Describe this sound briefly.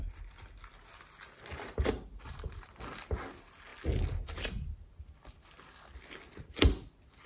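Hands kneading and folding glossy slime mixed with foam beads and glitter: irregular wet squishing and crackling as trapped air pops.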